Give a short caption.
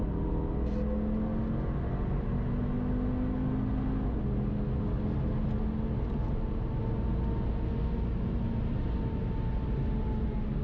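2013 Audi TT RS's turbocharged 2.5-litre inline-five, tuned to about 405 hp, heard from inside the cabin under hard driving.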